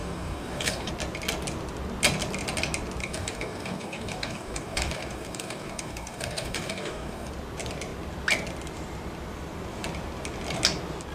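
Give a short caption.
Budgerigar pecking with its beak: scattered sharp clicks and taps, some in quick clusters.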